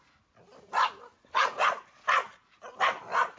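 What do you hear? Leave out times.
Boston terrier barking repeatedly at the flames of a charcoal grill.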